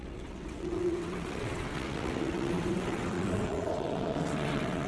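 Bus pulling away: its engine grows louder about a second in and the note climbs in pitch as it gets going. Tyres hiss on the wet, snowy road.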